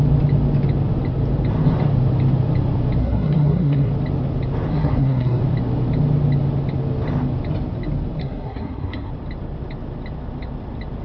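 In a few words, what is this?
truck engine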